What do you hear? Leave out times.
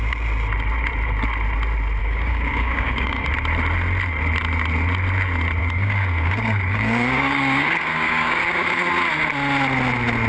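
Pitster Pro 140cc pit bike's single-cylinder four-stroke engine running under throttle, heard close up from the bike.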